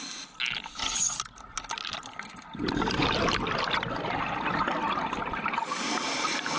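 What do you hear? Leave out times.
Scuba diver breathing through a regulator underwater: a hiss on each inhale and a rush of bubbles on each exhale, rising and falling in a slow cycle of breaths.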